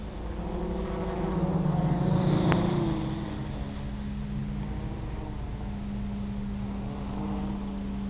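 Electric motor and propeller of an FPV model aircraft running with a steady hum, swelling louder and dropping in pitch about one to three seconds in, then settling back.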